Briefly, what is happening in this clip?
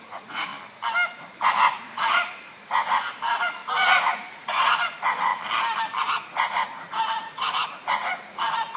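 A flock of flamingos calling: many short honks overlapping in a near-constant chorus.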